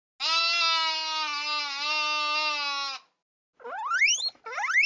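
A sheep bleats once, a long steady call lasting nearly three seconds. A guinea pig then gives two quick rising whistles, the wheeking squeal.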